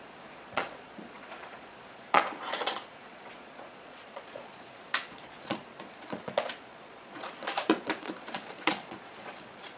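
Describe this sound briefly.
Irregular clicks, taps and light knocks of hands handling a laptop's display assembly, as the LCD panel and its metal brackets and cables are worked loose and lifted from the plastic lid.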